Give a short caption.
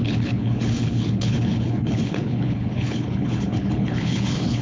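Clear disposable plastic gloves rustling and crinkling faintly as they are pulled onto the hands, with a few small clicks, over a low steady hum.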